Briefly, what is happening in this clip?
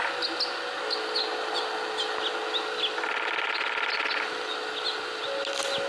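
Nuttall's woodpecker drumming on a birch trunk.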